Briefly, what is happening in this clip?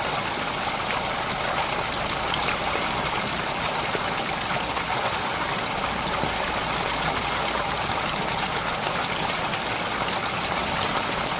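Pond fountain jetting spray that falls back onto the water: a steady rush of splashing water.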